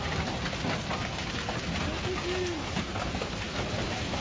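Heavy rain mixed with hail pelting down on pavement, grass and a car: a dense, steady hiss peppered with many small sharp hailstone impacts.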